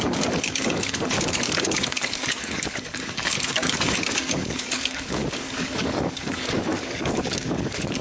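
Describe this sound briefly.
Mountain bike riding down a rough trail: wind rushing over the microphone, with tyres on dirt and rock and the bike rattling in a steady run of small knocks and clatters.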